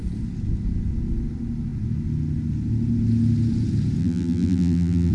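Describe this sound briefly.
Road traffic on a waterfront street.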